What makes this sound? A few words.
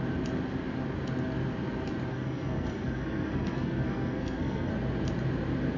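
footsteps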